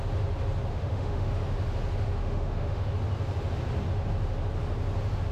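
A river boat's engines running steadily with a low drone, over the rush of its churning wake and wind on the microphone.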